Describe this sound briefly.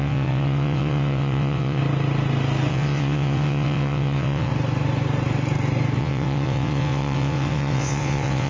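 Small motorcycle engine running steadily at close range, with street traffic around it.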